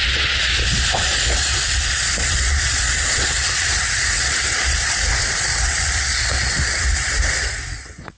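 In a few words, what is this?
hiss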